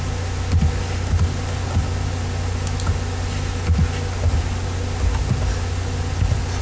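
Computer keyboard keys and mouse buttons clicked now and then, about ten soft taps at irregular intervals, over a steady low hum.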